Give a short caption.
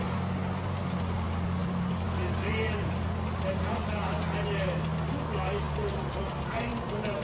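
Heavy military diesel engines straining at full load in a tug of war: a steady, deep drone that starts suddenly. Black smoke is pouring from the eight-wheeled truck. Voices call out over it a few times.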